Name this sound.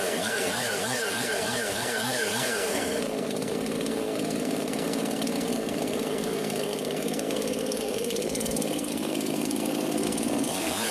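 chainsaw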